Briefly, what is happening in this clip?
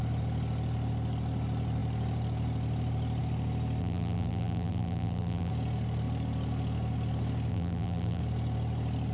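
Boat engine running steadily and loud, heard on board as a deep even hum with a faint thin whine above it while the boat cruises.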